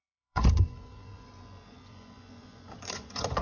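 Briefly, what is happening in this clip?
Refrigerator with its door open, humming steadily.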